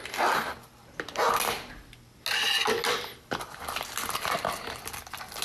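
Wrapper of a 2019 Topps High Tek baseball card pack being torn open and crinkled by hand: a few short rips, a longer tear about two seconds in, then light crackling of the wrapper.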